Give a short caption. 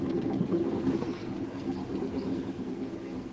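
Small wooden boat's engine running steadily as the boat pulls away from a jetty, with an even, fast pulsing hum.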